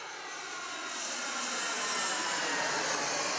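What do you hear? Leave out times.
Twin-engine jet airliner flying low overhead.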